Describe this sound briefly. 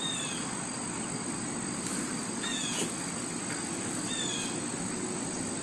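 Steady high-pitched drone of insects.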